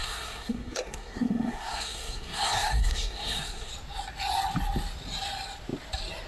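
Butter browning in a nonstick skillet, faintly sizzling and foaming, while a silicone spatula scrapes and stirs across the pan bottom to keep the browning milk solids from burning. There is a single sharp tick about half a second in.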